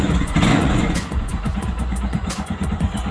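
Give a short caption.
Yamaha Scorpio 225's single-cylinder four-stroke engine running on its stock exhaust.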